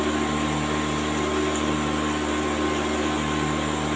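Steady mechanical hum, a few constant tones over a faint even noise, as from a fan or kitchen appliance motor running.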